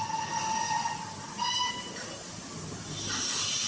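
Model steam locomotive's sound unit blowing its whistle, one long blast and then a short one, followed about two and a half seconds in by a rising steam hiss.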